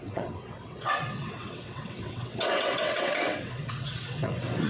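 Metal spoon knocking and scraping against a wok and bowl as curry paste goes into a little palm oil: one sharp knock about a second in, then a quick cluster of clattering knocks around the three-second mark.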